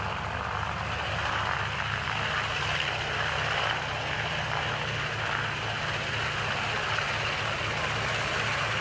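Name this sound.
light airplane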